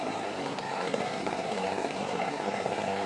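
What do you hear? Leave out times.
McCulloch Mac 110 two-stroke chainsaw engine running loud with no bar or chain fitted.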